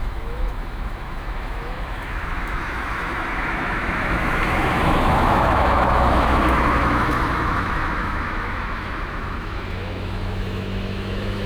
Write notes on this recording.
Next to the reservoir, Traffic sound, Bird sound, Helicopter